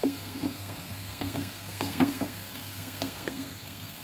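Wooden-handled spatula stirring chopped long beans and tempeh in an aluminium wok, with irregular scrapes and knocks against the pan over a steady sizzle of frying.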